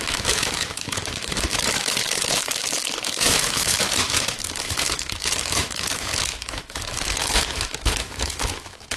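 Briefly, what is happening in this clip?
Crunchips crisp bag of metallised plastic foil crinkling as it is handled.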